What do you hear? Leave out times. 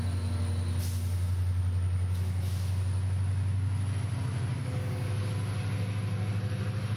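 Metrolink commuter train with a MotivePower MP36PH-3C diesel locomotive pulling away.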